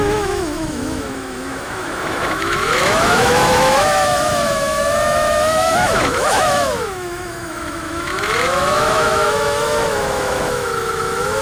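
Multirotor drone's electric motors whining, the pitch rising and falling with the throttle and a quick swoop about six seconds in.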